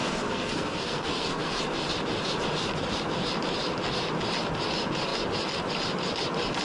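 Light scratching and rubbing close to the microphone, a string of faint irregular ticks over a steady hiss: the angler's hands, sleeves and fly line moving against the fly rod.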